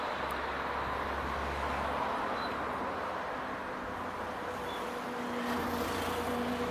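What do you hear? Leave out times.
Steady motor-vehicle noise: an engine running with a faint held tone under a general traffic hum.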